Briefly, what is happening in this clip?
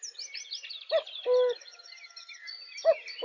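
Birdsong: small birds chirping and trilling throughout.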